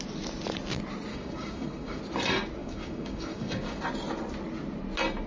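A metal collector's tin being handled: four sharp clicks and knocks of hands on the tin, the loudest about two seconds in and about four and a half seconds in.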